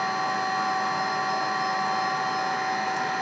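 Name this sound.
3D printer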